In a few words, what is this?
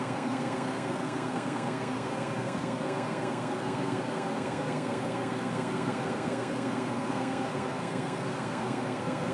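fan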